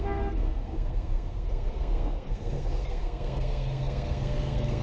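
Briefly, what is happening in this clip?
Chevrolet school bus engine running hard, heard from inside the cab over heavy road and rattle noise, its note rising and falling as the bus is driven around the track.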